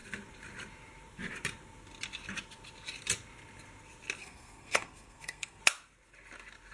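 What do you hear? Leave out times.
Metal spork being handled in and out of its orange plastic case on a table.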